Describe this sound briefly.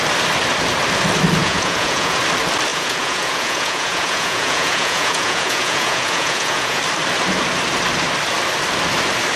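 Heavy rain falling steadily in an electrical storm.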